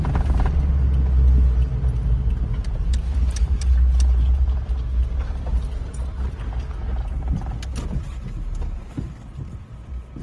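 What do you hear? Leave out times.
Suzuki Jimny driving on a road, heard from inside the cabin: a steady low engine and road rumble with light rattles of loose things in the cab.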